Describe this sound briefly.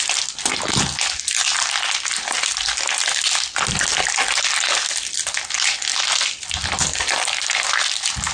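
Thick wet slime being stirred with a silicone spatula, soft occasional squelches with quiet gaps.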